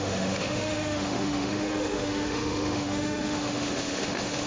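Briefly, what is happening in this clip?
Troy-Bilt TB360 walk-behind lawn mower engine running steadily while the mower mulches dry leaves. A few sharp cracks of debris hit by the blade.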